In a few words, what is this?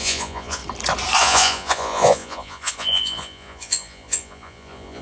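dog chewing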